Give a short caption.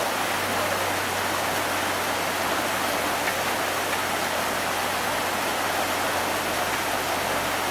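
Steady rushing of river water flowing over rocks.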